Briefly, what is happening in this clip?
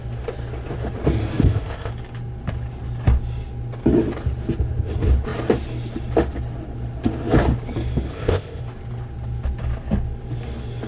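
Sealed cardboard hobby boxes being handled and set down in a stack: scattered knocks and bumps over a steady low hum.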